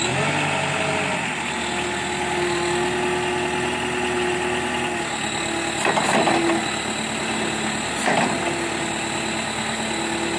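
Engine of a Princeton PiggyBack truck-mounted forklift running steadily as the machine drives, with two sharp knocks about six and eight seconds in.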